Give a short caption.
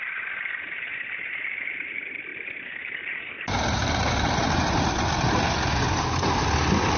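Mahindra 275 DI tractor's diesel engine running as the tractor pulls its trolley over stony ground.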